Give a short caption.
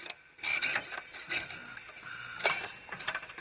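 Machinery of an automated bee-frame assembly cell with a FANUC robot arm running.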